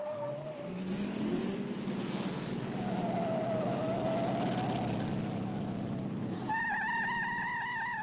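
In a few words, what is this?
car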